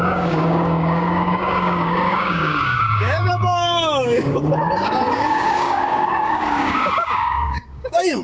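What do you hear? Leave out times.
Dodge Charger Hellcat V8 revving hard and falling back over and over while its rear tyres spin and squeal through burnouts and donuts.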